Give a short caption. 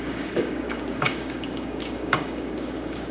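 Cheese sauce being stirred in a pan as shredded pepper jack melts into it: a soft, wet stirring with a few faint clicks of the utensil against the pan.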